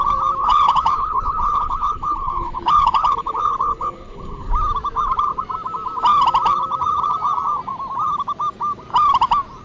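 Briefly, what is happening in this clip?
Zebra dove (perkutut) singing: rapid, trilled cooing phrases, one after another with short breaks.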